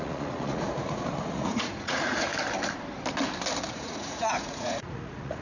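Skateboard wheels rolling over stone in two stretches, with a few sharp clicks, cutting off suddenly about four and a half seconds in.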